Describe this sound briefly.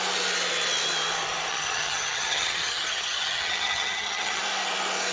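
EGO Power+ cordless power head spinning its 22-inch bristle brush attachment through dry, matted lawn grass: a steady electric motor whir over a brushing hiss.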